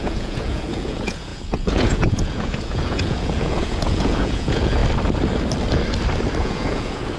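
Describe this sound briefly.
Mountain bike riding down a dirt singletrack: tyres rolling and crunching over dirt and roots while the bike rattles with many small clicks and knocks over the bumps, under wind rushing on the microphone.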